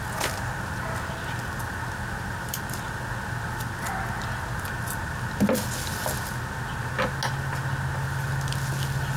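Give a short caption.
Hand pruning shears snipping through ginger stalks.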